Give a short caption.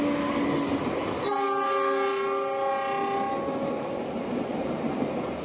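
CC206 diesel locomotive's horn sounding a long blast that slides down in pitch as the locomotive passes.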